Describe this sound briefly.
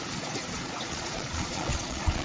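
Shallow stream flowing steadily over stones, with a few faint clicks now and then.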